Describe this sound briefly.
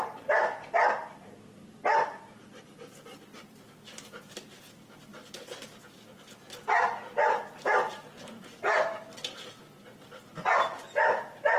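Golden retriever barking in short runs of three or four barks, about a dozen barks in all.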